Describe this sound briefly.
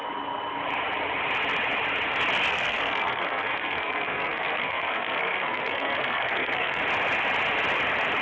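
Steady whine and hum of a Learjet 35 heard from inside the cabin with its TFE731 turbofan engines running.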